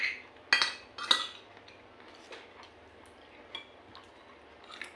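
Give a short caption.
Spoon and fork clinking and scraping against a plate and bowl while eating: a handful of sharp, separate clinks.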